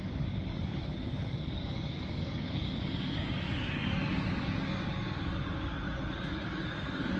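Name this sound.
airliner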